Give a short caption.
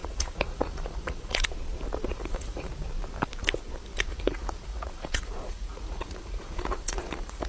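Close-miked chewing of chocolate mousse cake: soft, wet mouth clicks and smacks at an irregular pace, over a steady low hum.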